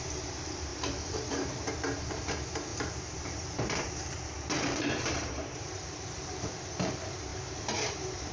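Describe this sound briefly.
Parippu vadas sizzling in hot oil in a steel kadai, with a slotted steel spoon knocking and scraping against the pan as they are lifted out.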